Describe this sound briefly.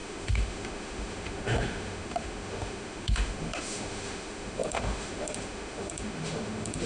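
Irregular clicking of a computer keyboard and mouse, some clicks in quick pairs, with a few dull thumps.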